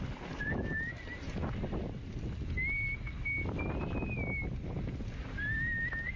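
Wind buffeting the microphone of a mountain bike camera while riding, with rustling and knocks from the bike on the trail. Over it come several short, high, wavering whistle-like squeals, about a second each, near the start, in the middle and near the end.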